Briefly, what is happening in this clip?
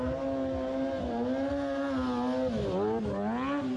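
Stunt sport motorcycle's engine held at steady high revs through a wheelie.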